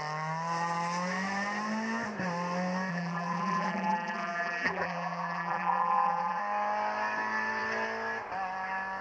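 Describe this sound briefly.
Renault Twingo rally car's four-cylinder engine at full throttle, the revs climbing and dropping back at each gear change.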